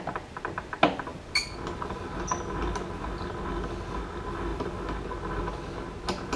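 Vertical milling machine's knee being lowered to drop the table: a quick run of clicks and a knock about half a second in, then a steady mechanical whirr for about five seconds.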